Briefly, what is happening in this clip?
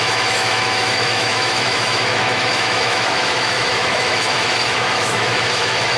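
Steady running noise of a moving vehicle pacing a freight train: road and wind rush blended with train noise, with several constant whining tones.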